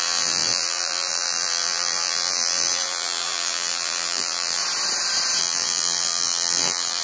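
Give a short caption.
Handheld angle grinder with a cutting disc running and cutting through a PVC drainpipe, with a steady hiss of the cut and a whine from the motor.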